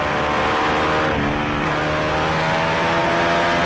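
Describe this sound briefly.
Sport motorcycle's engine, heard from a camera mounted at the rear exhaust.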